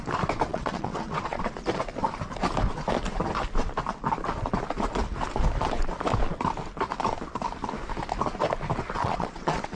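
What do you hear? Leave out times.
Horse walking on a trail, hooves clopping in a continuous run of strikes.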